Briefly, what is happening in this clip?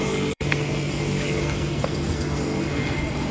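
A vehicle engine running steadily with a low, even hum.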